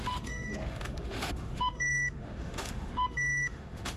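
Self-checkout kiosk beeping three times in a regular pattern, about every one and a half seconds, each a short low blip followed by a longer higher tone. A plastic carrier bag rustles as items are packed.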